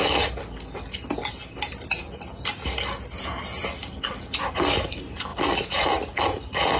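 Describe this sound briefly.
Wooden chopsticks stirring noodles in broth and knocking and scraping against a stone bowl in a string of short clicks.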